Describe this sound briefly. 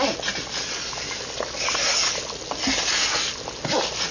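Wooden spoon stirring and scraping a flour-and-oil roux in a nonstick skillet, the roux sizzling as it browns.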